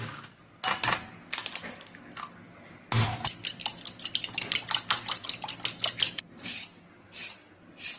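A few knocks at first, then a metal spoon beating eggs in a glass bowl, with quick clinking against the glass. Near the end, kitchen scissors snip chives four times.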